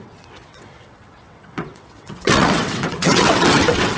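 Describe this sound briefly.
A few faint knocks.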